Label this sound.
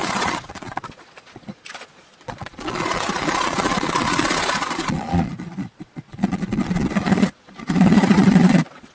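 hand saw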